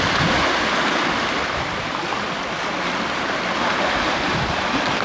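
Steady rush of wind and open water, heard from the deck of a boat.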